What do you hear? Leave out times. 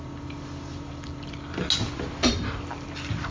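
Metal forks clinking and scraping against plates of noodles in scattered, irregular taps.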